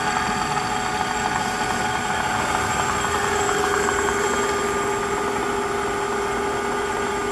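Brushless geared 250 W hub motor spinning its wheel unloaded at about its top speed of roughly 20 km/h, giving a steady whine of several tones from the motor and its gears. A lower tone joins about three and a half seconds in.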